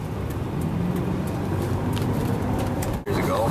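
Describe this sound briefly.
Car interior at idle: a low engine hum under a steady, fast ticking.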